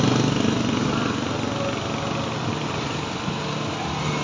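Engines of a motorcycle and cars climbing a steep hill, fading as they pull away uphill, then swelling slightly again near the end.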